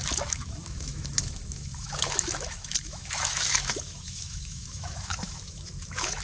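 Muddy water splashing and sloshing in irregular bursts as people wade and grope with their hands along the bottom of a shallow ditch for freshwater mussels, over a steady low rumble.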